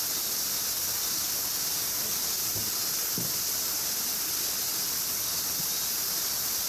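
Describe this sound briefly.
Steady, high-pitched chorus of summer cicadas.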